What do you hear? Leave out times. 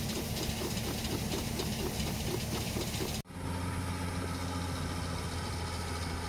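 Combine harvester running at work.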